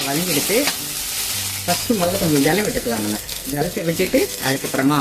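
Okra frying in oil with mustard seeds and dried red chillies in a steel kadai, sizzling steadily while a steel ladle stirs it around the pan.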